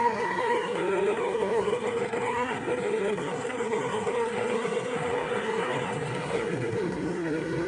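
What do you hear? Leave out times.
Yamaha R6's 600cc inline-four engine at racing revs, heard onboard.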